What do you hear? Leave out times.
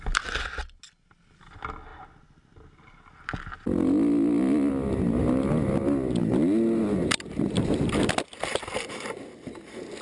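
Dirt bike engine revving up and down through the gears, heard close from a helmet camera with wind noise. After a quieter pause, an engine revs hard again.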